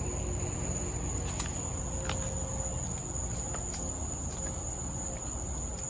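Crickets trilling in one steady high-pitched note, with low rumbling handling noise underneath.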